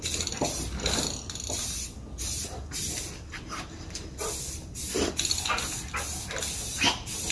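Aerosol spray-paint can hissing in quick short bursts, one after another, as black paint is sprayed on.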